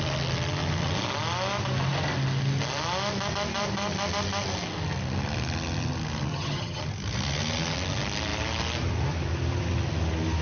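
Several demolition derby compact cars' engines running hard at once, revving up and down as they push and ram each other, with the sharpest rising revs early on and a rapid throbbing rev between about two and a half and four and a half seconds in.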